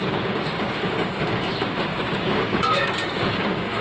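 A steady rushing background noise, with a steel spoon scraping and clinking against a stainless-steel mixing bowl about three seconds in.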